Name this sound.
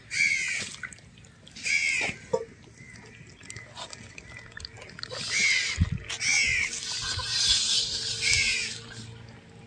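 crow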